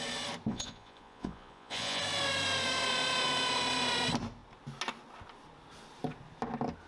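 Porter-Cable cordless drill/driver driving a wood screw through a small metal L bracket into the cabinet wall: a short burst of the motor at the start, then a steady run of about two and a half seconds. Sharp clicks and knocks of the bracket and drill being handled come between the runs and after them.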